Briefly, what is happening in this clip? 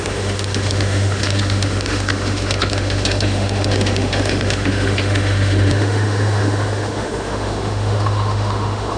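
G-scale model train running on outdoor garden track: a steady low hum from the locomotive that swells and fades, with the rattling rumble of the wheels on the rails.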